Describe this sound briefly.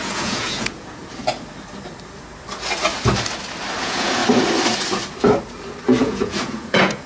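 Cardboard box being opened and handled: cardboard rustling and scraping, with several sharp knocks and clicks as something is lifted out of it.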